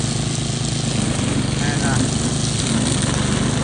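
Small engine running steadily at a constant speed, as from a walk-behind lawn mower cutting down a garden row.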